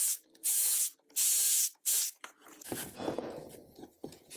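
DeWalt Atomic 20V cordless drill boring holes through a jig into a wooden board: four short bursts of drilling in the first two seconds or so. Then irregular knocking and rubbing as spring clamps are worked off the wood.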